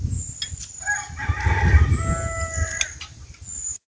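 A rooster crowing once, a drawn-out call of about two seconds, over a low rumble; the sound cuts off abruptly near the end.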